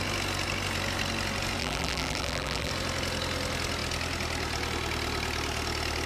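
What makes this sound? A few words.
tractor engine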